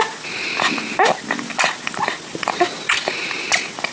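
A newborn baby mouthing and sucking on a man's nose, making about five short wet smacks and little squeaky grunts.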